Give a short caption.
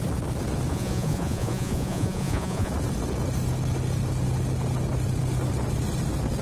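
Engine drone with wind and road rush from driving at speed close behind an intercity coach bus.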